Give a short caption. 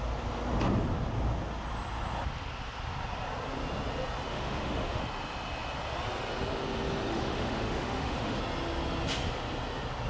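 Diesel engine of a heavy rotator tow truck running steadily while its boom is worked.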